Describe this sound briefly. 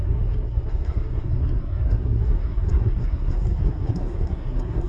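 Bicycle riding on a paved street, with steady wind and road rumble on the mic, louder over the first part.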